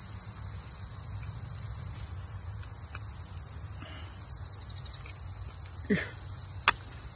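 Steady high-pitched chorus of insects calling from the grass, over a faint low rumble. A short falling sound comes about five and a half seconds in, and a sharp click about a second later.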